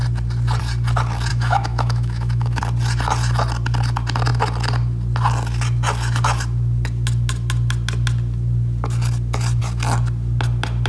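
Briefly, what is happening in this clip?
A plastic spatula scraping and digging pressed eyeshadow out of its palette pans.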